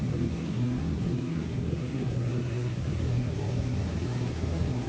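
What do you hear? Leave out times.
Single-engine piston airplane's engine and propeller running steadily, heard from inside the cockpit as an even, loud drone with a regular low pulse.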